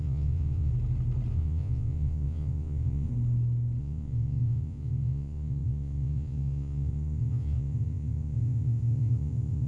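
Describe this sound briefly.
Loud, steady drone of an ATR 72-600's turboprop engines and six-bladed propellers at takeoff power, heard from inside the cabin. A deep propeller hum sits under the rumble of the takeoff roll and the lift-off into the climb.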